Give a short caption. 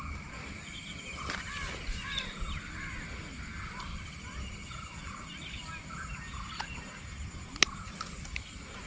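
Birds calling and chirping repeatedly over a low rumble.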